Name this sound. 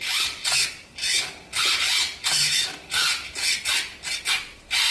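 RC servo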